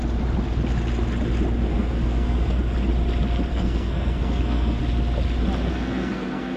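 Wind buffeting the microphone and water rushing past the hull of a sailboat under way, over a faint steady hum of its engine. The low wind rumble drops off about six seconds in.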